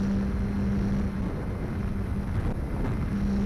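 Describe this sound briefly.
Electric motor and propeller of a Multiplex FunCub RC plane, heard from a camera mounted on the plane over loud wind rush.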